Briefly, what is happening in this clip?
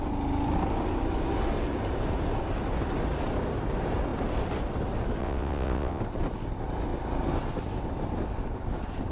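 Motorcycle engine running on a loose gravel track, with wind rushing over the microphone.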